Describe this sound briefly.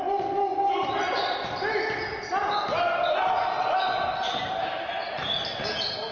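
Basketball bouncing on a hardwood gym floor during play, echoing in a large hall, over voices and held pitched tones.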